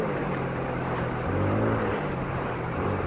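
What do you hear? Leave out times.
Motor scooter engine under way, its note rising as the throttle opens and dropping as it eases off, several times over.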